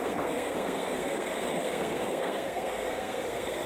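Skateboard wheels rolling over street pavement: a steady, rough rolling noise.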